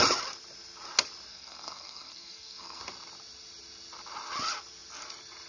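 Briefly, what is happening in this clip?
A scale RC rock crawler's small electric motor and gearbox whir in short on-off bursts as it crawls, with clicks and scrapes from the tyres and chassis on rock and twigs.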